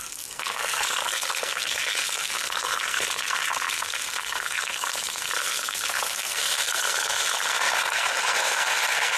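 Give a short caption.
Fish frying in hot oil.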